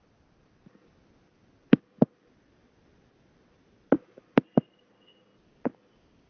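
A few sharp clicks over a quiet background: two about one and a half seconds in, a quick run of four a little after four seconds, and one more about five and a half seconds in.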